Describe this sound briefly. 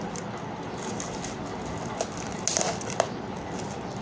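Shiny foil gift wrap crinkling and crackling as it is handled and torn off a box, in irregular rustles with a few sharper, louder crackles now and then.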